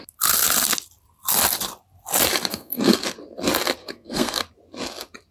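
A crisp fried banana-stem chip being bitten about half a second in, then chewed: a series of dry crunches, roughly three every two seconds.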